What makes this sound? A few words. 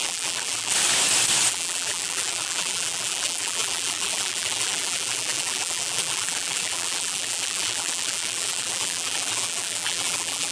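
rain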